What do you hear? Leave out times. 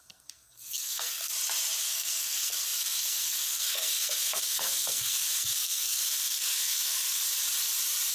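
A few light clicks.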